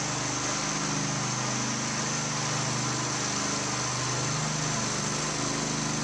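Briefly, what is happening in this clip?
Propane-powered floor burnisher's small gasoline-style engine running steadily while it buffs the floor, with a steady high whine above the engine note. The engine's pitch wavers slightly.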